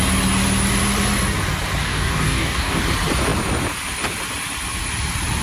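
Car engine and road noise from inside a car running at highway speed, a steady low drone with a faint high whine over it. The level dips briefly about three and a half seconds in.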